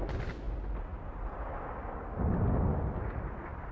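Deep rumbling of distant explosions, dying away, with a second rumble swelling up about two seconds in.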